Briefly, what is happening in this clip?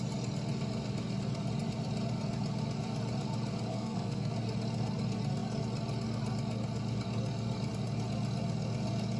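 Dodge Ram dually pickup engine running steadily at low speed, towing a loaded trailer.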